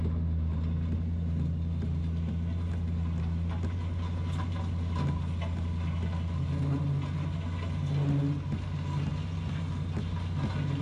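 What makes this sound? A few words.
truck engine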